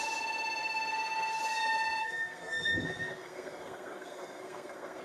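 Meitetsu electric commuter train braking to a stop at the platform. A steady high squeal with several overtones cuts off about two seconds in, followed by a short low rumble about three seconds in as the train halts.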